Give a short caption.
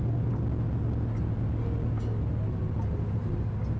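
A car engine running with a steady, loud low rumble.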